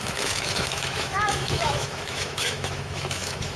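Hockey sticks and skate blades on rink ice: sharp clacks of stick blades on the ice and puck, several times over the few seconds, with scraping in between.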